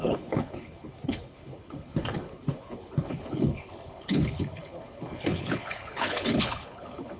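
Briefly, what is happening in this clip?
A string of irregular knocks, taps and clatters from gear being handled in a small boat, such as a landing net and its frame knocking against the hull.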